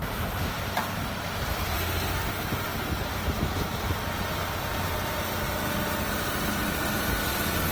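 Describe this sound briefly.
Diesel engine of a Shantui SR22MP single-drum road roller running steadily as the machine drives over loose soil, with a low hum.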